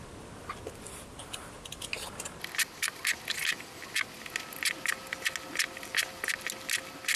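Carving knife making short, crisp cuts into a wooden board, a quick series of snicks about three a second that begins about two and a half seconds in and stops just before the end.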